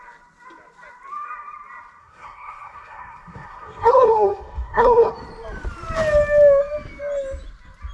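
Hunting hounds baying and howling: a fainter chorus of overlapping drawn-out bays at first, then two loud falling bawls about halfway through and one long, slightly falling howl near the end.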